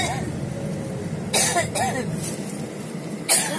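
Steady low rumble of a road vehicle driving, heard from inside its cabin. Over it come three short bursts of a person's voice, one near the start, one a little under one and a half seconds in and one near the end.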